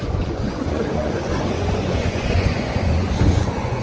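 Wind rumbling on a phone's microphone as it is carried along outdoors: a steady low rumble with a light hiss above it.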